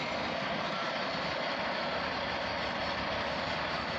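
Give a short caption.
Caterpillar 3406E six-cylinder diesel in a Peterbilt 379 semi truck, running steadily at idle.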